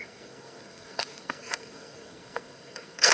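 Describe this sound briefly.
Nerf Retaliator foam-dart blaster being primed and fired.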